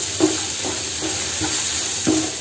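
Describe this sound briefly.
Onion, tomato and coconut masala sizzling in a nonstick frying pan while a wooden spatula stirs it, with frequent short scrapes and taps against the pan over a steady frying hiss.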